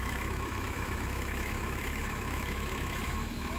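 Preet 6049 tractor's diesel engine running steadily under load as the tractor works forward through deep mud.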